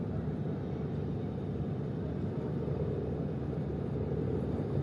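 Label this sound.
ship engine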